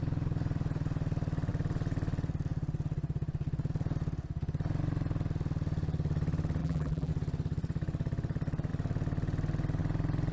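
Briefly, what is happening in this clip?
Kawasaki Estrella's single-cylinder four-stroke engine running steadily as the motorcycle rides along at low speed, heard from the rider's position.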